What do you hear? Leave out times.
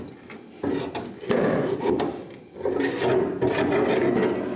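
Hand tool scraping and rubbing against the rusty sheet steel of a 1970 El Camino's rear quarter panel and wheel house in irregular strokes, with occasional knocks, as the panels are worked apart.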